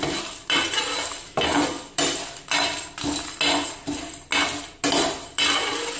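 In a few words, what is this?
spatula stirring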